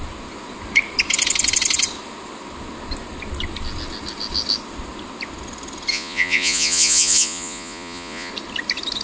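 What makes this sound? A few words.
bird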